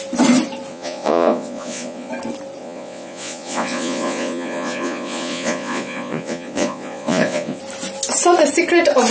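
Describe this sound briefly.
Kitchen cookware and utensils being handled: a string of separate knocks and clatters.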